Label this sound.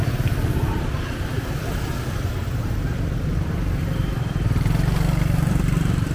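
motorbike traffic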